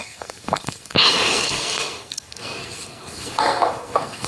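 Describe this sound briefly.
Close-miked sips and swallows of water from a stemmed glass.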